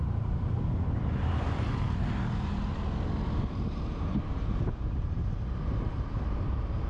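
Motorcycle being ridden: a steady low engine and wind rumble, with a rush of noise swelling about one and a half seconds in.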